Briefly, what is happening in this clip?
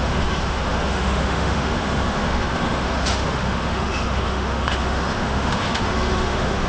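A vintage cable-operated crawler dragline's engine running steadily.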